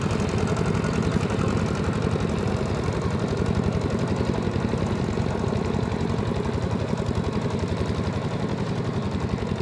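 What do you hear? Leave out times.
Single-cylinder diesel engine of a Kubota two-wheel walking tractor running steadily under load as it pulls a disc plough through paddy mud. It fades gradually as the tractor moves away.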